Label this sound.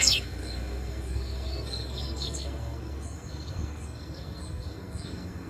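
songbird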